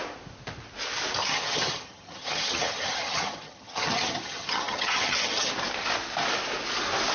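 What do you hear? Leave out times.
Stacks of paper and artwork being handled and rustled, with several sharp knocks and clatters among the rustling.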